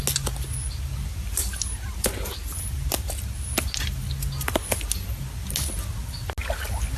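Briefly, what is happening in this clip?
Shallow pond water sloshing and trickling as people wade and work their hands in it, with scattered small splashes and sharp clicks over a steady low rumble.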